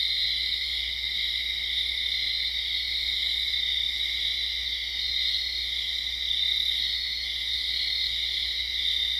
Soundscapes > Nature
A short recording of my backyard in the fall of 2025. This is rural northern Arkansas, in the foothills near the Ozark National Forest.